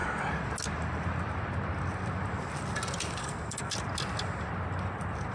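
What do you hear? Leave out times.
Handling noises from a trout being worked out of a landing net on rock: scattered sharp clicks and taps.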